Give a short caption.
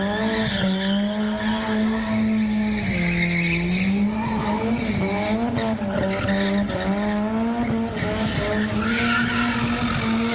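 A car drifting: its engine held at high revs, the pitch wavering up and down with the throttle, while the rear tyres squeal in long stretches as they spin and smoke.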